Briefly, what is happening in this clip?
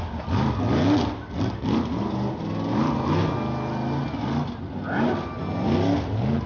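Rough-truck race pickup's engine running steadily.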